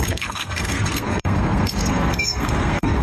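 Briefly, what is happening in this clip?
Steel wire cutters snipping through thick iron wire: a few sharp metallic snaps and clinks, over a steady low rumble.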